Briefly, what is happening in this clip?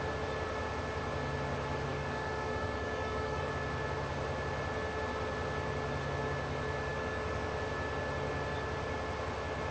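SRT CDA5B1 diesel-electric locomotive idling while standing: a steady mechanical hum with a constant high whine.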